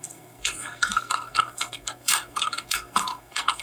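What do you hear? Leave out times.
A quick double click.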